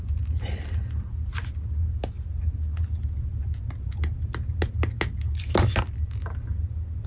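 Light taps and clicks of a wood-mounted rubber stamp being dabbed on an ink pad and handled on a craft mat, with a few louder taps about five and a half seconds in, over a low steady hum.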